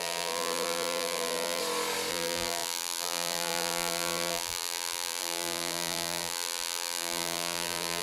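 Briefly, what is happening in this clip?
Handheld straight grinder with a sanding disc running at speed, grinding paint and filler off a car's wheel arch down to the metal.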